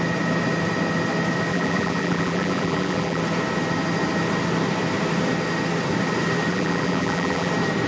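A small aircraft's engine running steadily, heard from inside the cabin. It is a loud, even drone under a rushing noise, with a constant high whine on top.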